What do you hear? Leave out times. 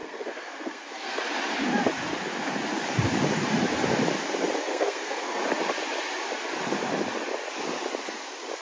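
Shorebreak surf.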